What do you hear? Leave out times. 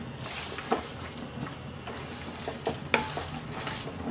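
A spoon stirring a thick, sticky jujube pickle in a metal pan, with scattered scrapes and knocks against the pan over a low sizzle.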